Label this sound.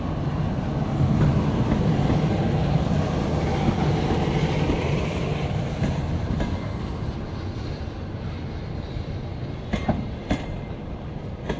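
passenger train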